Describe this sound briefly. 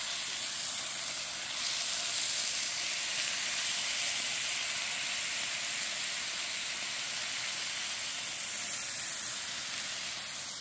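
Meat sizzling in a frying pan on a portable butane camp stove, a steady hiss.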